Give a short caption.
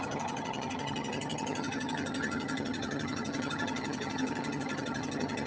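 A fishing boat's engine running steadily under way, with a fast, even beat and a constant pitch.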